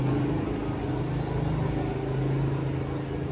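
A motor engine running steadily, a low even hum.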